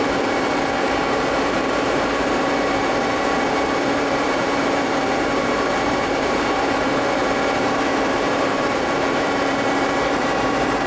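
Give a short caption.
Steady mechanical hum with several constant tones from a powered-up Mazak CNC lathe standing idle, not cutting.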